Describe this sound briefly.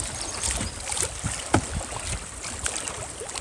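River water rippling and lapping around a kayak's hull on a fast-flowing current, with scattered small splashes and knocks.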